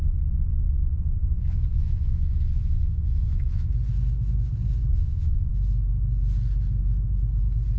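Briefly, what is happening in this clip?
Steady low rumble of a parked pickup truck idling, heard from inside the closed cab, with faint crinkles of a food wrapper now and then as someone handles and eats a sandwich.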